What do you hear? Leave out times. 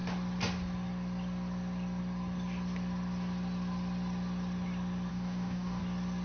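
Aquarium equipment running with a steady low mechanical hum.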